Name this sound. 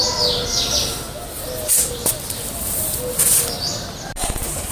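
bird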